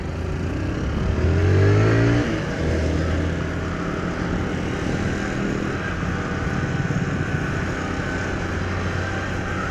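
Motorcycle engine heard from on board the moving bike: it revs up with rising pitch about one and a half seconds in, then runs steadily at cruising speed.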